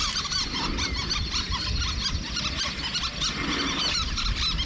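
Many small birds chirping in a busy, continuous chorus of short, high calls.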